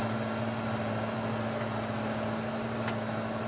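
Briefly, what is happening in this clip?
A 280-horsepower McCormick tractor running steadily under load, driving a FALC Freeland rotary tillage unit through wet soil. It makes a constant machine drone with a steady low hum.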